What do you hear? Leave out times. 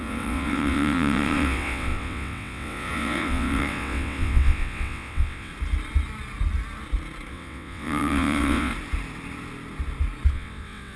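Motocross bike's engine, heard from on board, revving up and dropping back again and again as it accelerates out of corners and shifts gear, with constant wind rumble and knocks on the microphone.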